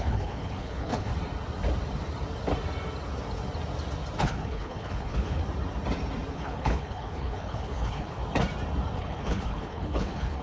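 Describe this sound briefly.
Passenger train rolling on the rails, its wheels clicking sharply and irregularly over rail joints and points above a steady low rumble.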